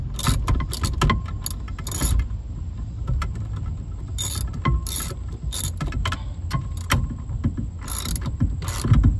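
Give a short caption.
Ratchet wrench clicking in quick runs as hex bolts holding a steering wheel are backed out.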